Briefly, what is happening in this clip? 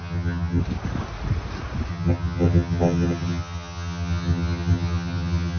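Outdoor ambience of wind buffeting the microphone in irregular low rumbles.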